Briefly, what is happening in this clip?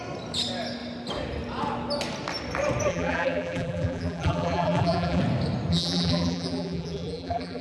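Basketball game sounds in a large gym: a ball bouncing again and again on the hardwood court, mixed with players' and spectators' indistinct shouts and chatter, echoing in the hall.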